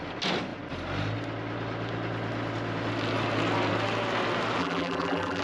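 A WWII half-track's engine running as the vehicle drives forward, a steady low drone that slowly grows louder, with one sharp clunk about half a second in.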